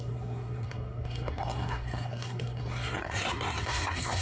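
Hardcover picture book being handled: soft paper rustles and light clicks over a steady low hum, coming more often in the last second and a half as the book is moved.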